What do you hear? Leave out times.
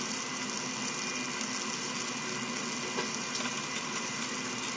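Wagyu beef patty sizzling as it fries in hot fat in a cast-iron skillet: a steady hiss of frying with scattered small pops.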